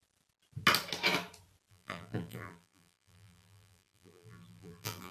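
Clattering clicks and knocks of a plastic K'nex model being handled on a wooden tabletop. The loudest cluster comes about a second in, another follows around two and a half seconds, and a single sharp knock comes near the end.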